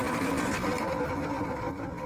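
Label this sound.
pencil sharpener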